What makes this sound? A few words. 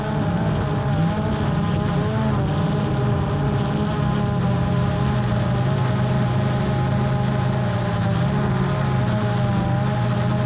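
drone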